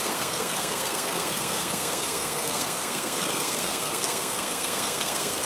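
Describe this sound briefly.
A steady, even rushing hiss, rain-like, with no breaks or changes.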